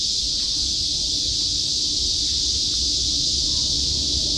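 Steady high-pitched insect chorus, an unbroken outdoor buzz, with a low rumble underneath.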